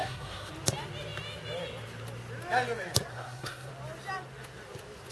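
A football being struck during goalkeeper practice: three sharp thuds about two seconds apart, with fainter knocks between, as balls are kicked, caught and hit the ground. Children's voices call out in the background over a low steady hum that stops about four and a half seconds in.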